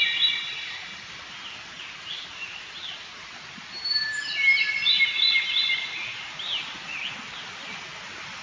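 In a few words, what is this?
bird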